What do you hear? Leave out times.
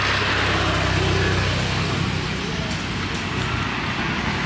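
A motor vehicle passing by.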